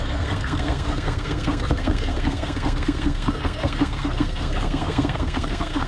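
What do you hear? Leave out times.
Liquid pouring and trickling, with small splashes, over a steady low hum.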